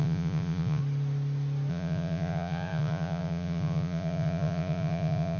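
Volkswagen T25 van's engine held at steady high revs during a tyre-smoking burnout, with wavering high squeals over it. Crowd voices can be heard faintly underneath.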